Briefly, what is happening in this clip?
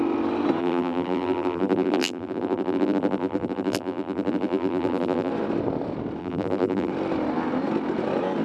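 Dirt bike engine running, its pitch rising and falling with the throttle, with a few sharp clicks or knocks scattered through.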